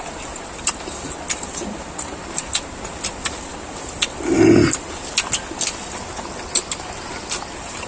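Close-miked mukbang eating sounds: wet chewing and lip-smacking of people eating rice and curry with their hands, a run of sharp mouth clicks every half second or so. About four and a half seconds in there is a brief low hum of the voice with the mouth full.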